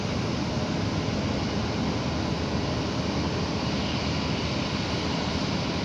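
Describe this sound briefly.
Rolls-Royce Trent XWB jet engines of an Airbus A350 running at idle: a steady, even rushing hum with no change in level.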